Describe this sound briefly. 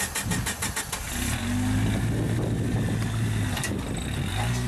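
Jeep Wrangler engine under low-speed rock-crawling load.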